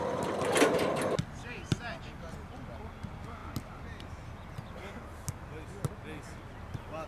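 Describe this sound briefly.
Footballs being kicked back and forth in a passing drill: many short, sharp, irregular thuds of boot on ball, with players' voices calling out over them.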